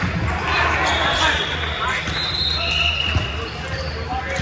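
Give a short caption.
Echoing sports-hall ambience of indoor volleyball on hardwood courts: many voices and shouts, volleyballs being struck and bouncing on the floor as sharp knocks, and short high-pitched squeaks scattered throughout.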